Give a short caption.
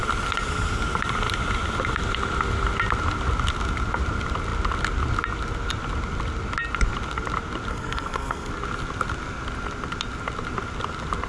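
Wind rushing over a camera microphone on a parasail harness in flight, a low rumble with a steady high whine and many irregular clicks and taps from the rig.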